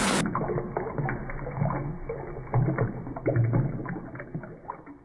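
Water in a small bowl where Java sparrows are bathing: a hiss of running water for the first half second, then muffled, irregular small splashes and drips that fade out near the end.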